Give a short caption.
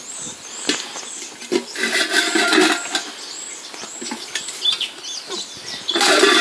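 Grand Basset Griffon Vendéen puppies licking and chewing meat from stainless steel bowls, the bowls clinking and scraping as they are nudged over brick paving.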